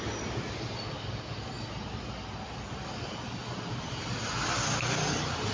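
Steady low background hum and rumble, with a brief faint click about four and a half seconds in, cutting off abruptly to silence near the end.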